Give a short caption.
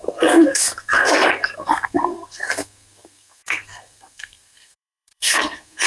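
Close, loud crunching of a person biting into and chewing fibrous raw sugarcane, in bursts of crunches with short pauses between them.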